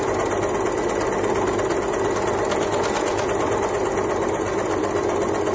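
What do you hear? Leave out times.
Janome overlocker (serger) running steadily.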